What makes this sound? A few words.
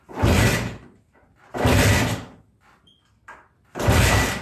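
motorcycle kickstart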